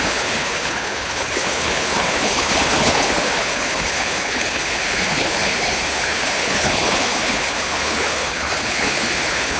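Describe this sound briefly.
Surf of the calm Black Sea.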